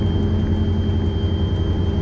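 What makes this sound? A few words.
diesel locomotive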